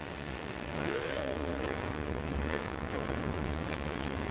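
Liebherr 974 demolition excavator working under hydraulic load as its attachment tears into the steel wall of an oil tank. The noise picks up about a second in, with a wavering metal screech and a few sharp clanks of steel.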